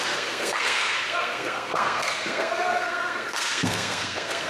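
Hockey sticks cracking and slapping sharply on the court during play, about half a dozen times, with players' shouts, echoing in a large hall.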